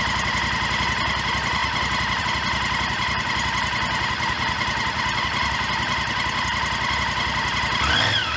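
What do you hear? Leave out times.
Honda VTR1000F Firestorm's 996 cc 90-degree V-twin, just started from cold, idles through its original exhaust.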